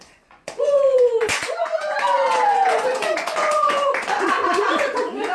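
A small group of people clapping and cheering, with many quick hand claps under drawn-out, falling shouts, starting about half a second in after a brief lull.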